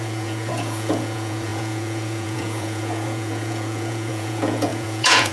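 Steady electrical hum, with faint scrapes and clicks of a threading die in its holder being turned onto a metal rod held in a vise. A single sharp knock comes near the end.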